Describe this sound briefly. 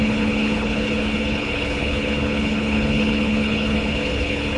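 Steady cabin noise in the cockpit of an Airbus A319 in flight: rushing airflow and a low hum.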